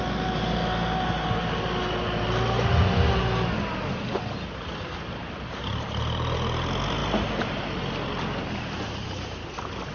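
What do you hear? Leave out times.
Kubota M6040SU tractor's diesel engine running under load as it drives a rear rotary tiller through a flooded rice paddy, its pitch wavering slightly.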